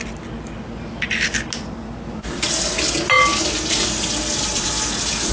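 Egg being cracked into a small glass bowl: a few faint shell clicks. About halfway through a steady hiss starts, and a single sharp glass clink rings out as the small glass bowl is tipped against the glass mixing bowl to pour in the egg.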